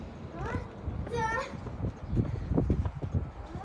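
A child's high-pitched wordless calls: short, bending squeals about a second in, again a moment later, and once more near the end, over low rumbling noise.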